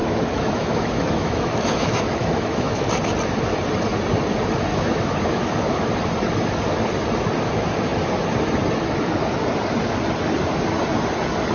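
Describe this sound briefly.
Mountain stream rushing steadily over rocks, with a few brief clicks over it.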